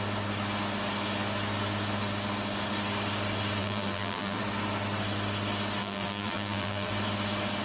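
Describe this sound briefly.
Vibratory bowl feeder for rivets running: a steady low hum from its drive, with the constant rattle of steel rivets shaking up the bowl's spiral track and along a single linear track.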